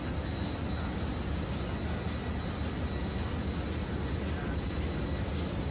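Steady, loud drone of running machinery in a ship's engine room, heaviest in the low end.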